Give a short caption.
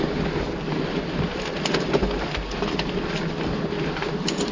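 Mountain bike rolling downhill over a rough stone-paved lane: a steady rumble of the tyres on the stones, with sharp clacks and rattles from the bike at the bumps.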